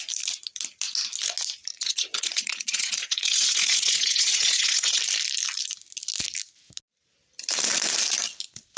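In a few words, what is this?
plastic wrapper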